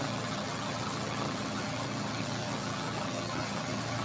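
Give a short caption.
Single-cylinder diesel engine of a 200-bar hot-water and steam pressure washer running steadily, driving its high-pressure pump.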